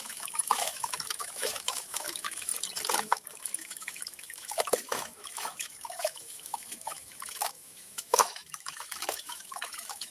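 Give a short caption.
A dry sand slab crumbled by hand over a basin of water. Grains and crumbs trickle and patter into the water amid many irregular small crunches.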